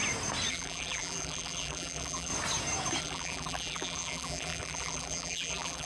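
Mixed birdsong at dawn: many birds chirping and calling in short notes, faint against a steady background hiss, with an evenly pulsing high note behind them.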